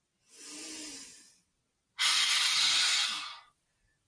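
A woman breathing deeply: a quieter inhale through the nose about half a second in, then a big, loud sigh out through the mouth lasting about a second and a half.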